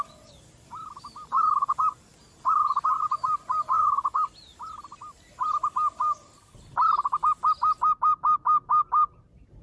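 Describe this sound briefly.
Zebra doves cooing back and forth: runs of quick, rippling notes, one phrase answering another.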